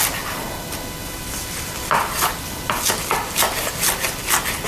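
Chef's knife chopping fresh parsley on a wooden cutting board: one chop at the start, then after a pause a run of quick chops, about two or three a second.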